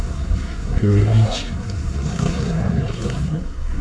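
A cat being stroked, purring and making a few short, low meows: one about a second in, and more past the middle.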